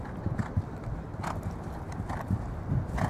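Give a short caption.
Grey horse cantering on grass turf after clearing a show-jumping fence: dull hoofbeats.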